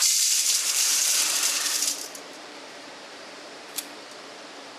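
Dried gravel aggregate poured from a metal pan into a stainless steel bowl, a rattling, clattering pour lasting about two seconds. It is followed by a steady low hum with two light knocks near the end.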